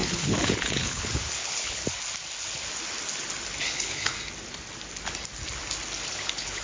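Heavy rain falling steadily on a tiled terrace floor, an even hiss with scattered individual drop splashes.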